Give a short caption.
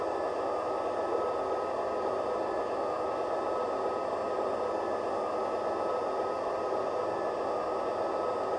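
Model locomotive sound decoder (Massoth eMotion XLS in an LGB Ge 6/6 I 'Crocodile') playing the standing electric locomotive's running sound through the model's speaker: a steady whirring hiss with a high whine held level.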